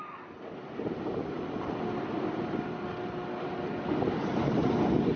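Bolliger & Mabillard sit-down steel roller coaster train rumbling along its track through the loops. The sound swells about half a second in and then stays loud.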